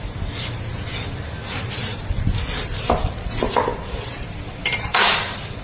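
Cleaver slicing through a watermelon wedge, its rind and flesh, in a series of short scraping strokes with a few light clicks. About five seconds in the knife gives a single sharp clack, the loudest sound here.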